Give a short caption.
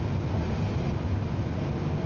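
Cummins ISL9 inline-six diesel of a NABI 40-SFW transit bus heard from on board, running steadily under load.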